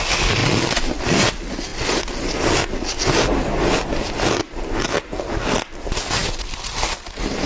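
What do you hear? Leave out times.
Shaved ice being bitten and chewed, a loud, dense run of crisp crunching and crackling with short breaks between mouthfuls.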